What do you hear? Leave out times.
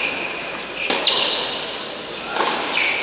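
Tennis rally on an indoor hard court.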